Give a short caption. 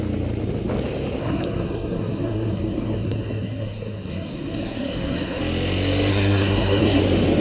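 ATV engine running under changing throttle while being ridden over trails, its pitch rising and falling with speed.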